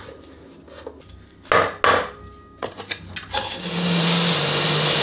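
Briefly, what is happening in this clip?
Hand-tool work on a bandsaw's motor mount: scattered sharp clicks and knocks of a screwdriver and parts being handled.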